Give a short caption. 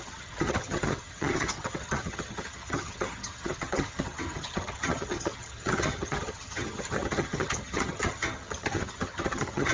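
Heavy storm rain pattering densely and unevenly on the hard surfaces around, with many sharp ticks like hail hitting.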